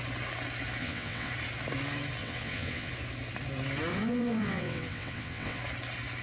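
Prime rib steak sizzling steadily as it sears in melted butter in a frying pan, worked over with a fork. A short hum from a voice rises and falls about four seconds in.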